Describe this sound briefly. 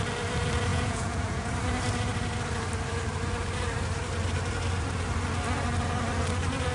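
Honeybees buzzing in flight around flowers.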